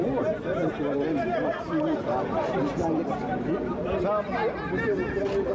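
Several voices talking over one another in continuous chatter.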